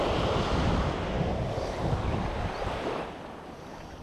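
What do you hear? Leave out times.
Small surf waves washing onto a sandy beach, with wind buffeting the microphone.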